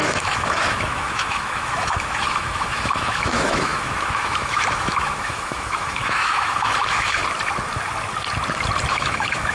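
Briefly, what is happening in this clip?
Choppy sea water sloshing and splashing over a camera held at the waterline, heard as a continuous wash broken by many short, sharp splashes.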